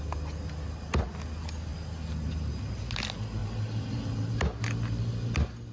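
Large kitchen knife chopping a whole raw chicken on a round wooden chopping block. There are sharp chops about one, four and a half and five and a half seconds in, and a short crackle of smaller cuts near the middle, over a low steady hum.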